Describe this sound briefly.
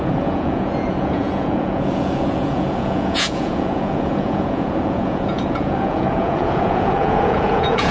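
Steady running noise of a standing HŽ series 1141 electric locomotive while it is coupled to a passenger coach.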